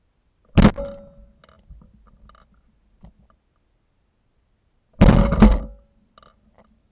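Two shotgun shots at doves, about four and a half seconds apart, each a very loud blast with a short fading tail, heard from a camera mounted on the gun barrel.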